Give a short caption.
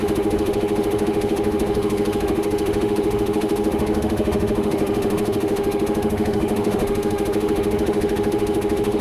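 Tianli 1115 single-cylinder diesel inboard engine of a small wooden boat running at a steady, unchanging speed while the boat is under way.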